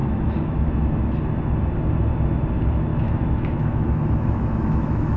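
Steady low rumble and mechanical hum of room background noise, with a few faint light clicks.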